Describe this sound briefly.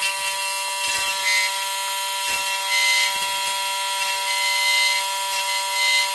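Wood lathe motor running with a faint, steady whine, with a few soft hissing swells from a gouge cutting the spinning resin and burl blank.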